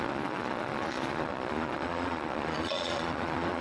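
Kitchenware clinking once, short and ringing, about three seconds in, with a faint tap about a second in, over a steady faint hiss.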